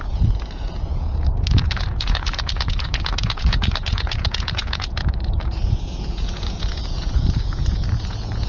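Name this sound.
spray can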